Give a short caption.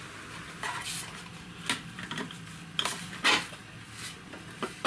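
Metal instrument case being handled on a workbench: scattered clicks and knocks of metal parts.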